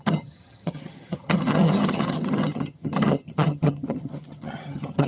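Long threaded steel rod being fed through a plastic cooler's hinge hole and a washer: metal clinks and a scraping stretch with a faint ringing, then a few sharp knocks as a nut goes onto the rod.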